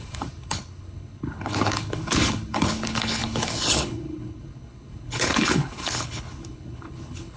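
Paper rustling and crinkling as a sewing pattern envelope and its paper instruction sheet are handled, in two spells, with one sharp crackle about two seconds in.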